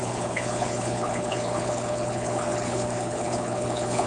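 Aquarium filter and air bubbler running: a steady trickle of water over a constant low hum.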